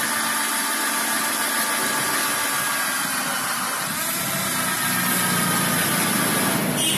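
Cordless drill running steadily as it bores into a car's rear bumper to make a hole for a parking sensor, its pitch shifting about halfway through. A short sharp noise comes near the end.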